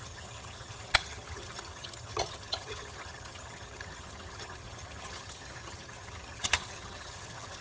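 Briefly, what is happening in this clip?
Whole small fish sizzling steadily in oil in a frying pan, with a few sharp clicks and pops scattered through it.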